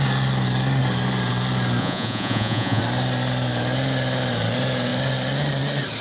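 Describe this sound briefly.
A modified John Deere 5010 Pro Farm pulling tractor's turbocharged diesel engine running hard and steady under load while pulling the sled.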